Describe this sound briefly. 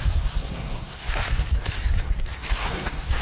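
Wind buffeting the microphone in an uneven low rumble, with water slapping against the hull of an outrigger fishing boat at sea.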